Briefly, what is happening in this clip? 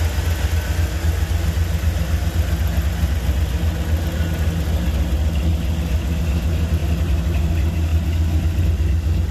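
Butler Performance Pontiac V8 in a 1955 GMC pickup idling steadily with a deep, even note.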